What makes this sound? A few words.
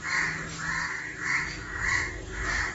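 crow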